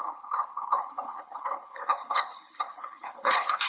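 Small cross-tip screwdriver turning a tiny screw out of the encoder module, a faint run of irregular ticks and scrapes. A louder clatter comes near the end as a small metal part or the tool is set down on the wooden bench.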